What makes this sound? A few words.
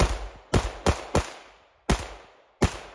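pistol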